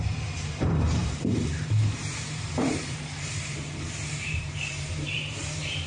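Dosa batter sizzling on a hot tawa as it is poured and spread in circles with the base of a steel ladle, a steady hiss. A few soft knocks of the ladle against the pan come in the first three seconds.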